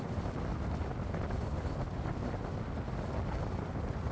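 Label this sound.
wind noise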